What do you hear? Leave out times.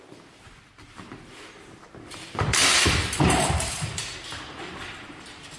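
A sword-fencing exchange.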